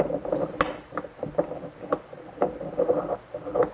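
Rough rocks being pushed and set down on the bare glass floor of an empty aquarium: a run of irregular clicks and grating scrapes, the sharpest about a second in.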